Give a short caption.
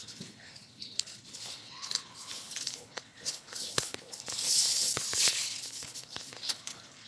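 Soft rustling of hair as fingers part it and pull nits along the strands, with scattered small fingernail clicks.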